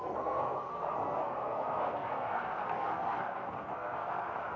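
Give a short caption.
Motorcycle riding along a rough dirt track.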